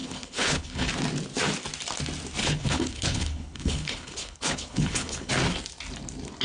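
Hands squishing, pressing and folding a thick clay slime mixed with beads, giving a dense run of irregular sticky crackles and clicks.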